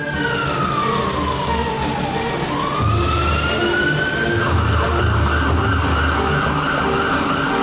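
Ambulance siren wailing: one long fall in pitch, a rise back up, then about four and a half seconds in it switches to a fast warble. A low pulsing beat runs underneath from about two and a half seconds in.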